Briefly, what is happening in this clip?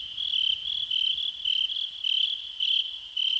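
Crickets chirping in a steady, rhythmic pulse: the recorded cricket chorus that opens the album.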